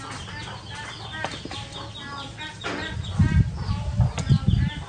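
Chickens clucking and chicks peeping in many short chirps, with low rumbling from about three seconds in.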